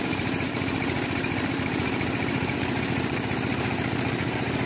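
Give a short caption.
Band sawmill running steadily, its vertical steel blade sawing lengthwise through a log. The machine drone is constant and unbroken.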